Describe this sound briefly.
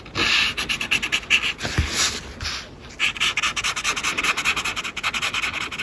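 Paper tortillon (blending stump) rubbing graphite into a paper tile in rapid short strokes, a faint scratchy rubbing that comes in several runs with brief pauses between them.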